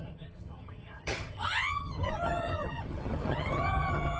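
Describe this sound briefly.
Two riders screaming as a slingshot ride catapults them skyward.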